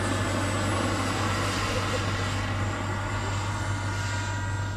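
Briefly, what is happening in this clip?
Turbine-powered RC scale model Aérospatiale SA-315B Lama helicopter in flight: a steady high turbine whine over the rotor sound.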